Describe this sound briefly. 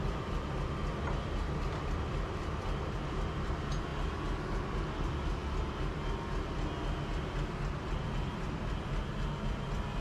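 Lonking CDM6225 excavator's diesel engine running steadily at working revs, a deep even drone, as the machine slews its upper structure around on the low-bed trailer.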